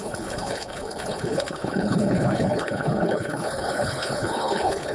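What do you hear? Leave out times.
Muffled underwater noise picked up through a dive camera's housing, with a dense crackle of clicks throughout.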